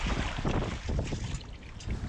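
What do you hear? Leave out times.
Wind rumbling on the microphone, with water splashing and sloshing in bursts as a perforated stainless steel sand scoop is shaken in shallow sea water to sift sand.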